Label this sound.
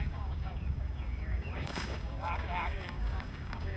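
baseball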